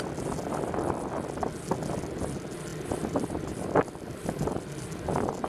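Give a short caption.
Wind buffeting the microphone of a camera riding on a moving folding bicycle, over a rushing road noise, with scattered short knocks and rattles.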